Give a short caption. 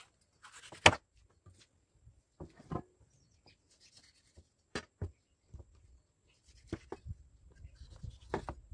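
Scattered clicks and knocks of a knife cutting the ears off a raw pig head on bamboo slats.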